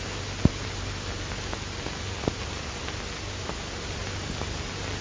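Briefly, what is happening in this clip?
Steady hiss of an old optical film soundtrack.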